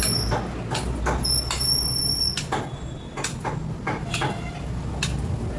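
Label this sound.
traffic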